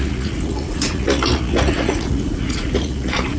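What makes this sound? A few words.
chewing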